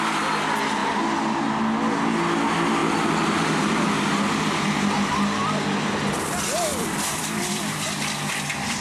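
A pack of Renault Clio race cars running at speed past the listener, engines steady. About six seconds in, a loud hissing rush of tyre noise joins them, with tyres skidding as the crash begins.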